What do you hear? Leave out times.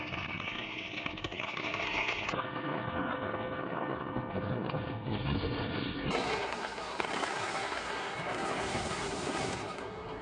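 Masses of marbles rolling and clattering against each other and a wooden-framed pegboard slide in a dense, continuous rattle.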